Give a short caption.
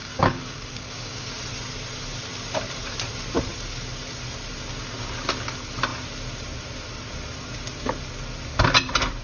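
Food frying in a pan on a gas stove, a steady sizzling hiss. It is broken by scattered knocks and clatter of pots and utensils.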